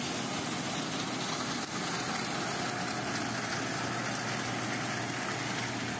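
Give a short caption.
Case IH 2388 Axial-Flow combine running steadily under load while harvesting corn, its engine and threshing machinery loud, with the corn header pulling in and snapping the standing stalks.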